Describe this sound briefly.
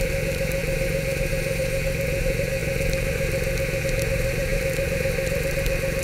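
Underwater scooter (diver propulsion vehicle) motor running at a steady speed, heard through the water as a constant mechanical hum with a held whine.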